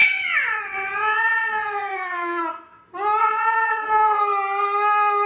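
Domestic cat yowling at another cat across a glass door: two long drawn-out yowls, the first sliding down in pitch, the second, after a short break about three seconds in, held at a steady pitch.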